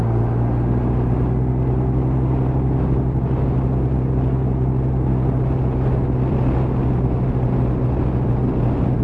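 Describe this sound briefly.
Motorcycle engine pulling hard, heard from on the bike, with wind rushing past.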